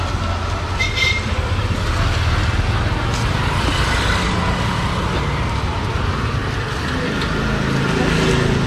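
Town street traffic: motor vehicle engines running and passing, swelling and fading.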